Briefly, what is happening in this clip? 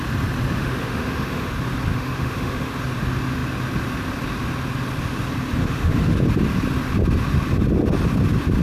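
Garbage truck's engine idling with a steady low drone.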